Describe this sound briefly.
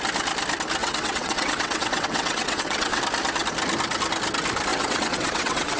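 Engine of a 20-ton crawler bulldozer running steadily as the machine backs over a car.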